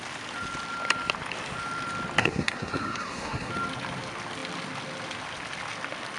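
A vehicle's reversing alarm beeping at one steady pitch, four beeps about a second apart, the last one short, then it stops about four seconds in, over steady outdoor background noise. A few sharp knocks or clicks stand out about a second in and again about two and a half seconds in.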